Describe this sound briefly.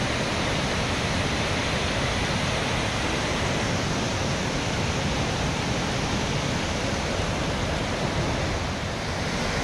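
Steady rush of river water flowing over a broad, shallow rock bed.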